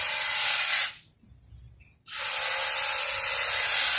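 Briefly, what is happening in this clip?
A Makita electric hedge trimmer runs as its blades cut through a bush.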